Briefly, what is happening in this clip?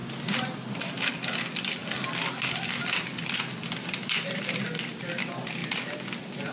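A 3x3 Rubik's cube being turned by hand.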